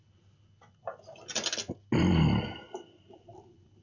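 A man draws a quick, hissing breath, then lets out one loud, explosive cough-like burst from the throat that trails off within about a second.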